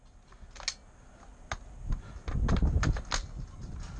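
Airsoft gunfire: sharp single shot clicks, one about a second in and another near two seconds, then a quick run of several shots a little past halfway, the last of them the loudest, over a low rumble.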